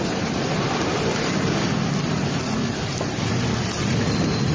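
Parotta dough rounds sizzling in oil on a large flat iron tawa: a steady, even hiss like rain.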